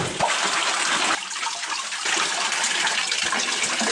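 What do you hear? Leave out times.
Water sloshing and swirling in a gold pan as vein material is test-panned.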